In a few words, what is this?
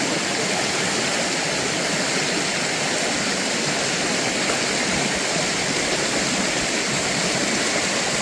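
stream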